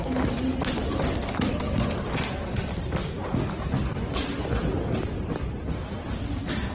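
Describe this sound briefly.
Horse's hooves trotting on the soft sand footing of an indoor arena.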